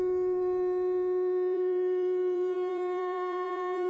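One long, steady note blown on a wind instrument, held at a single unwavering pitch.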